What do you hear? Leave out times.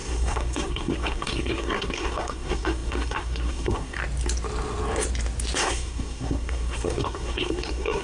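Close-up eating sounds of soft creme brulee cookie non-dairy ice cream: wet chewing and lip smacks, with a metal spoon scraping and scooping through the ice cream. Many short clicks come and go throughout, over a steady low hum.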